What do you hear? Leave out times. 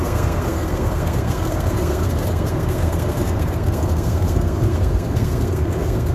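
Inside a bus travelling at speed: steady low engine and road noise, with a faint steady hum above it.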